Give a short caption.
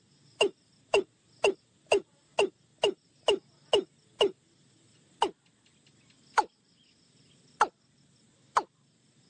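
Watercock calling: a long series of short, sharp notes, each dropping slightly in pitch.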